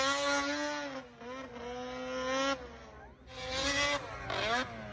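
Snowmobile engine revving hard at high pitch, easing off briefly twice and then climbing again in quick rising revs as the sled runs up the kicker ramp to launch.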